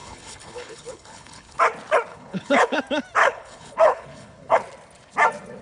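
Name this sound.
dog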